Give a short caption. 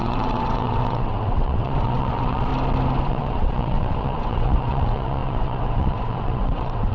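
Touring motorcycle engine running under way.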